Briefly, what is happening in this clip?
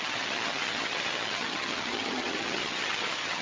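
Four-wheeled corn sheller with a conveyor running while corn cobs are fed in and threshed: a loud, steady rushing noise with a constant low engine hum underneath.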